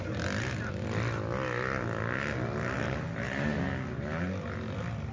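Several motocross dirt bike engines revving up and down as the riders race past on the dirt track, their pitches rising and falling and overlapping.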